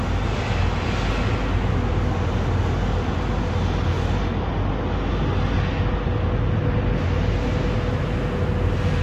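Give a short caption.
Continuous almond roasting machine running: a steady low hum with a constant mid-pitched tone over an even rushing noise.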